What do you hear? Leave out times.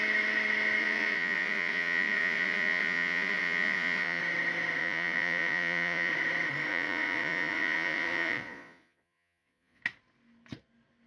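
Electric blender running, mixing orange juice, zest, eggs and oil into a liquid batter.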